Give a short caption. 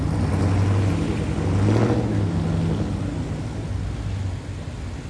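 Dodge Charger's engine revving as the car leaves.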